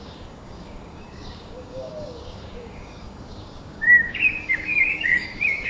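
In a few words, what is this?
bird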